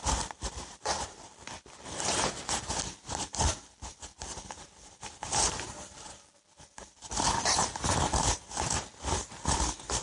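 A duster rubbing marker writing off a whiteboard: irregular bursts of scrubbing strokes with short pauses between them, the strongest cluster about two-thirds of the way through.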